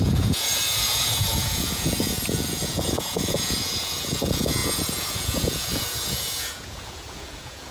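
Wind buffeting the microphone in uneven gusts, over a steady high hiss of sea and wind that drops away for about a second and a half near the end.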